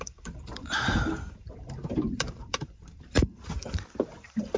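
Scattered clicks and knocks as a stainless steel portable pie-warmer oven is handled and its door latch fastened; the sharpest click comes about three and a half seconds in.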